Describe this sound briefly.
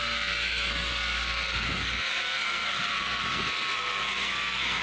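Table saw cutting into a wooden spindle.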